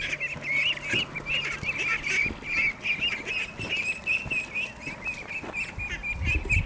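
A flock of ducklings peeping continuously, many short high calls overlapping, as a herding dog drives them along. A brief low rumble comes near the end.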